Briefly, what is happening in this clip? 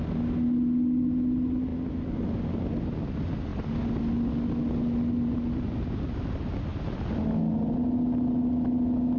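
Truck engine running while driving, over road and wind noise.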